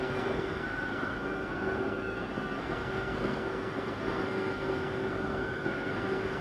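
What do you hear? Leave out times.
Steady hum of a stationary electric commuter train's onboard equipment, two held tones over a noise bed.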